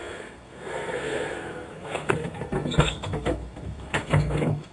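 Handling noise around a handheld camcorder: two soft breathy whooshes, then from about two seconds in a run of clicks, knocks and low thuds as things are moved about.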